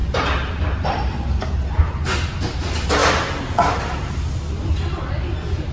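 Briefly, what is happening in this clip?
Loud breaths and grunts of a lifter working through a heavy barbell back squat set, coming in separate short bursts, with a few thuds. A steady low hum runs underneath.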